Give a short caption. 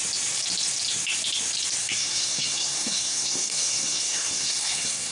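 Dried red chillies sizzling in hot mustard oil in a kadai: a steady hiss with many small pops and crackles.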